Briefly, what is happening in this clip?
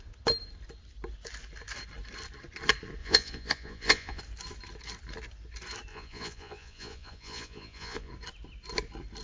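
Small hatchet chopping into a wooden pole: irregular sharp knocks of the blade on the wood, each with a slight ring.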